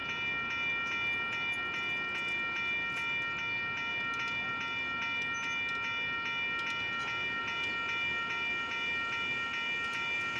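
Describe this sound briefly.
Railroad crossing warning bells ringing steadily with quick, evenly spaced strikes while the gate arms rise after the train has cleared the crossing.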